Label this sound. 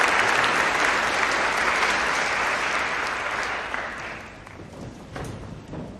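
audience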